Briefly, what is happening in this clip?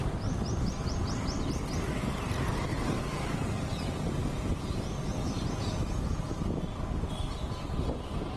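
Roadside motor-vehicle noise.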